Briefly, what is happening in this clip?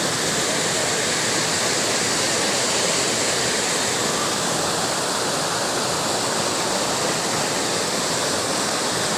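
Floodwater rushing through a breached earthen river embankment.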